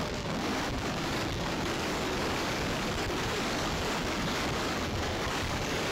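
Loud, steady wind blasting the microphone, mixed with water rushing along the hull of a heeled racing sailboat under sail.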